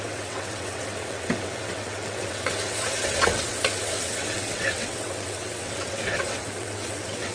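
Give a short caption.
Onion-tomato masala with ground spices sizzling in a pressure cooker, stirred with a wooden spatula.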